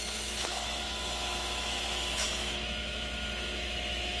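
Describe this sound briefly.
Plastic laminate sheet being cut.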